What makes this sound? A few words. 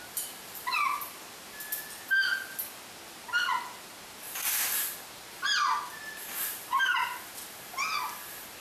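parrot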